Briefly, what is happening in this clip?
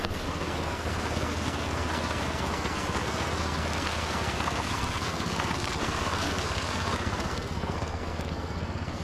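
Shallow, clear river rushing over boulders and small rapids: a steady, even rush of water.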